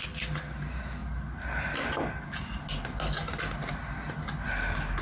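White card stock being handled and folded by hand: light paper rustling with scattered small taps and clicks.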